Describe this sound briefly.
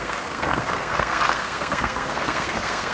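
Wind rushing and buffeting over the microphone of a camera on a moving motorcycle, with road and traffic noise under it.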